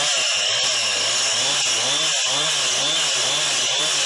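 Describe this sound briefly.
Chainsaw cutting an angled notch into a thick wooden beam, running without a break, its engine pitch rising and falling with the throttle.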